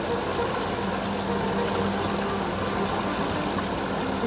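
Small motorboat's engine running steadily in gear ahead, a low even hum, with water rushing past the hull and wind noise.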